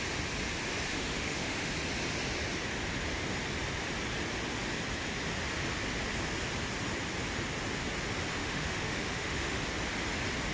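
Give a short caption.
Large waterfall, a heavy torrent plunging into a misty gorge, making a loud, steady, unbroken rushing of water.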